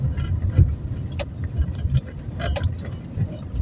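A car driving slowly over a bumpy dirt track, heard inside the cabin: a low engine and tyre rumble with scattered knocks and rattles as it goes over the ruts.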